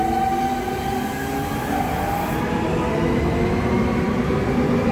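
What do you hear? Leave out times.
SŽ class 312 (Siemens Desiro) diesel multiple unit pulling away and passing close by, its engine and transmission whine rising steadily in pitch as it accelerates.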